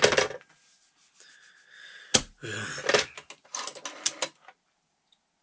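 Red rotary telephone handled on a desk: the handset is set down in its cradle with a clatter, then about two seconds later it is lifted with a sharp click and more clatter. A quick run of clicks follows as the rotary dial is turned.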